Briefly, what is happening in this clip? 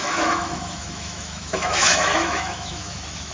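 Boiled eggs being scooped out of a large wok of hot water with a woven bamboo basket: repeated splashing and water draining.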